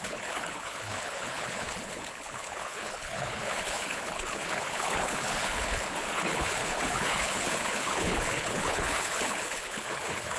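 Small lake waves lapping steadily against shoreline rocks, with wind.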